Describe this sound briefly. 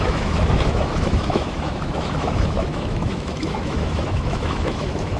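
Wind buffeting the microphone in an uneven low rumble, over small sea waves washing and splashing against the rocks at the water's edge.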